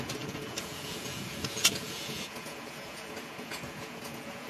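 Light metal clicks and one sharp metallic click a little under two seconds in, as a connecting rod is handled on a diesel engine's crankshaft journal, over a steady mechanical rumble and hum.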